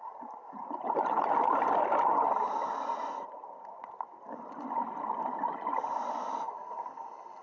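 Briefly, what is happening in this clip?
Scuba diver breathing through a regulator underwater.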